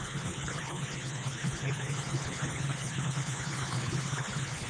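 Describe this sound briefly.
Steady low machine hum over a constant hiss, unchanging throughout.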